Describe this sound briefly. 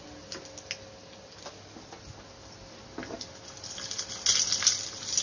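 Vermicelli payasam simmering in a pan with a quiet bubbling and a few faint clicks.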